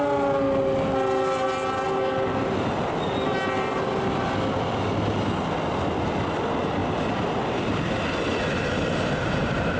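KAI CC 206 diesel-electric locomotive sounding its horn in a long blast that drops slightly in pitch as it passes, then a shorter second blast about three seconds in. After that the passenger coaches roll past with steady clickety-clack over the rail joints.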